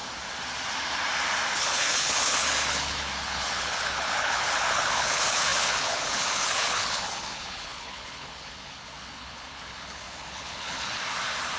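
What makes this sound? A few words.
car tyres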